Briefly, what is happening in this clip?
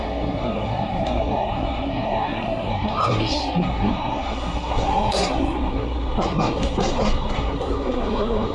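Interior running sound of a JR West 223 series 2500-subseries electric train accelerating away from a station. The traction motors' whine rises steadily in pitch as the running noise grows louder, with scattered clacks from the wheels over the rails.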